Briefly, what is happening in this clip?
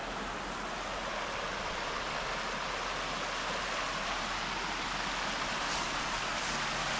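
Small rocky mountain stream running over stones: a steady rush of flowing water.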